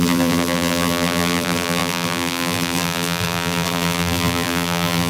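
Heavy earthmoving machine's diesel engine running, with its speed rising over the first second and easing back down a couple of seconds later.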